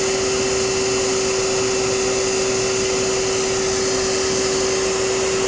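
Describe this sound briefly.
Steady motor hum with one strong, unchanging pitch: a bee vacuum running during a honeybee cutout.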